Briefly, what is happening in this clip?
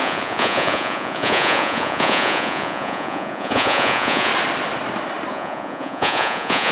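Fireworks display.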